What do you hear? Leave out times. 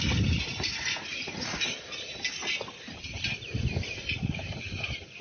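Camel-drawn wooden cart rolling past on a paved road, its wheels and frame rattling and clattering.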